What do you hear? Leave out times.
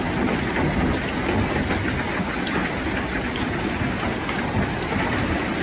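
Steady rain falling under a forest canopy of tree ferns, with scattered individual drops ticking through the hiss.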